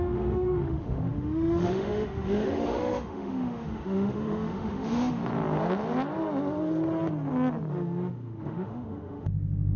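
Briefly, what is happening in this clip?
Drift cars' engines revving hard, their pitch sweeping up and down again and again as the cars slide through the course.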